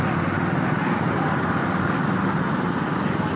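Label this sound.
market ambience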